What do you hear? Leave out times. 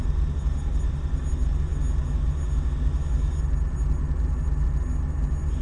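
Electric school bell ringing inside a glass bell jar, heard as a steady muffled rumble because most of the air has been pumped out.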